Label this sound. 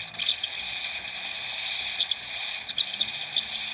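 steam wand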